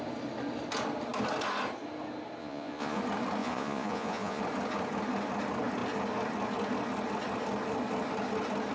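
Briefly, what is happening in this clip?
HP 7550A pen plotter drawing a demo plot: its drive motors whir continuously through quick back-and-forth pen and paper moves, with a few brief louder bursts of fast movement.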